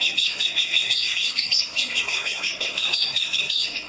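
Crowned hornbill calling: a fast, even run of high piping whistles, about six a second, kept up without a break.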